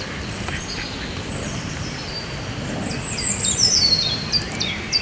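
Songbirds singing, with repeated short falling chirps and a louder cascading run of descending notes about three to four seconds in. Near the end, one sharp snap as a bait catapult is fired.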